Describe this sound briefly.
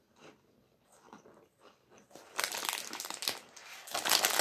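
Close mouth sounds of biting and chewing dried apricot, with small faint crunches.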